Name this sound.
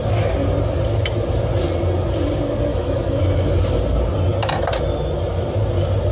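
sheave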